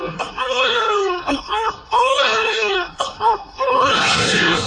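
Newborn baby crying in a run of about six short wails, each rising then falling in pitch, with brief catches for breath between them.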